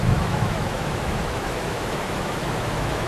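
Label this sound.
market ambience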